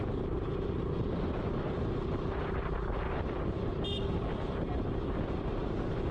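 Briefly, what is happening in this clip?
Motorcycle being ridden at a steady speed, its engine holding an even pitch under heavy wind noise on the microphone.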